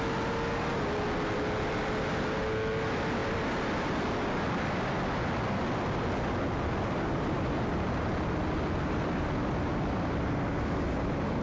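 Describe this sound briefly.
Heavy wind rush on the rider's camera microphone at highway speed.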